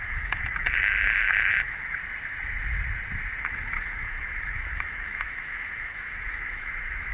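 Wind rumbling on the microphone outdoors, over a steady high-pitched drone that swells louder for about a second near the start, with a few faint handling clicks.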